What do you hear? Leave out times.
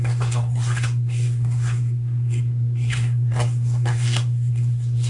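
Paper cards and envelopes being handled and shuffled, with irregular short rustles and light taps. A steady low hum runs underneath and is the loudest part.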